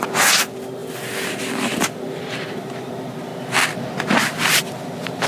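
A few short knocks and rustles, the loudest just under half a second in and a cluster of them around three and a half to four and a half seconds in, over a faint steady hum.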